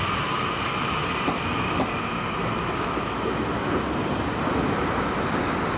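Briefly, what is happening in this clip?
Electric passenger trains rolling past on curved track.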